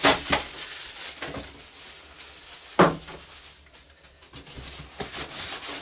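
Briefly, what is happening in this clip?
Plastic wrapping rustling as a bagged power cable is handled.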